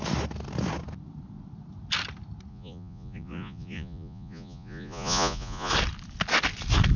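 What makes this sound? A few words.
snow crunching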